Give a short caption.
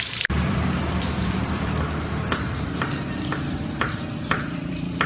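Chicken frying in hot oil in a wok, sizzling and crackling.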